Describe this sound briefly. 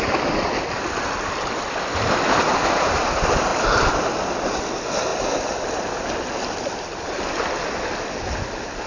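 Small sea waves washing over a low rocky shore, with wind buffeting the microphone.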